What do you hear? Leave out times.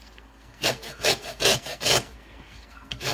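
Lemon peel being rubbed back and forth on a hand grater to zest it.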